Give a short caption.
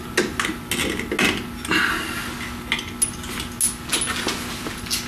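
Pliers and steel brake shoe retainer clips clicking and clinking against a drum brake's shoes and backing plate as the retainers are undone, in irregular light metallic taps.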